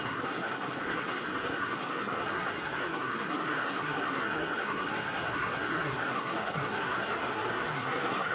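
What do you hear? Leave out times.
Model train rolling past on the track: a model of Chesapeake & Ohio 4-8-4 steam locomotive No. 614 and its freight cars make a steady whirring, rattling rolling noise.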